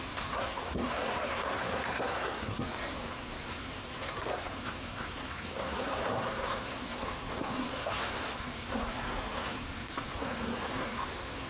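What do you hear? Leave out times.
Water splashing and lapping as a wooden dugout canoe is boarded and paddled on a river.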